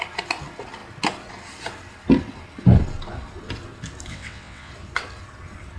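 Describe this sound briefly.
Handling noises of a drink carton and a plastic water bottle at a table: scattered clicks and rustles, with two dull knocks.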